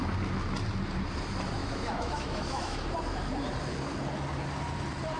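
Steady street traffic noise with faint voices mixed in.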